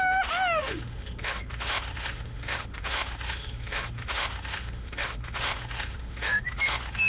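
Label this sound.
shovel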